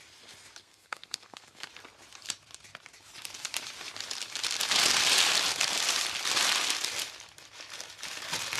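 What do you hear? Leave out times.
Paper being crumpled and pushed into a wood stove's firebox while kindling a fire.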